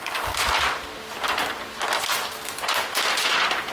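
A plastic burnishing tool rubbed over the backing sheet of a rub-on décor transfer, making a series of irregular scraping swishes, with a low bump about half a second in.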